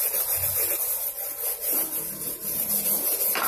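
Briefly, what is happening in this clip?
Brushes scrubbing sneakers with soapy water: fast, continuous rasping strokes of bristles on shoe fabric and rubber.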